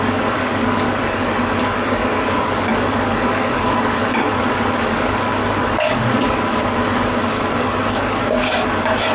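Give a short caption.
Chopsticks scraping and tapping against a metal frying pan as stir-fried pork and onions are pushed out into a bowl.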